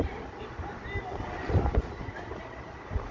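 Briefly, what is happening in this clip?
Wind buffeting the phone's microphone over outdoor street and vehicle noise, with faint distant voices and a few sharp knocks.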